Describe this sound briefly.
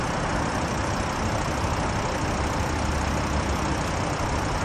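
Steady outdoor rumble of engine and traffic-type noise.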